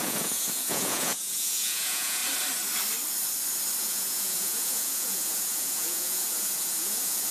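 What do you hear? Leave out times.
CNC plasma torch cutting 1/4-inch mild steel: a loud, steady hiss of the plasma arc.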